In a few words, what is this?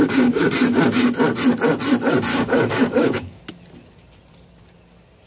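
hand saw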